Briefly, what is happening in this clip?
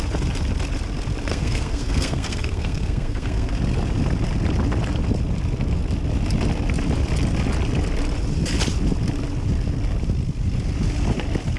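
Wind buffeting the microphone of a GoPro Hero 5 Session on a Kona Process 153 mountain bike riding down a stony gravel trail, over a steady rumble of tyres on loose stone. A few sharp clicks and rattles from the bike stand out now and then.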